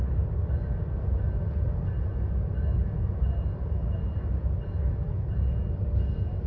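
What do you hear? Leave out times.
GE diesel locomotives idling: a steady low rumble that holds unchanged, with no throttle-up or movement.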